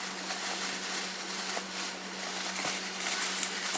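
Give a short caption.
Borax powder pouring steadily out of its cardboard box into a plastic tub: a continuous sandy hiss with a few faint ticks. A low electrical hum runs underneath.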